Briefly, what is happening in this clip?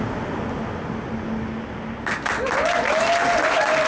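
The tail of a rock intro tune fading away.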